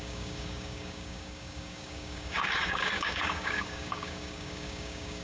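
Steady electrical hum from the nest camera's microphone, broken about two and a half seconds in by a brief scratchy rustle, under a second long with one sharp tick, as the barn owl moves off its perch.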